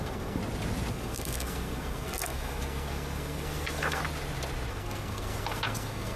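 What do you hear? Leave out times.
Steady low rumble of a car driving, heard from inside the cabin, with a few short light ticks and rustles scattered through it.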